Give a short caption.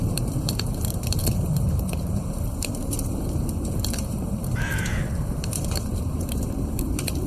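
Wood fire crackling and popping in a fireplace, over a low wind that rises and falls in slow gusts.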